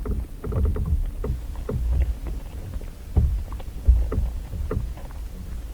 Thorndon, Eye, Suffolk UK - decaying tree
Ganderwick is a small patch of woodland which in Celtic times was a lake with ferry crossing. This woodland is a haven for wildlife amidst vast industrial monocrops. Here is a vast tree in decay busy with hidden life.
Stereo pair Jez Riley French contact microphones + SoundDevicesMixPre3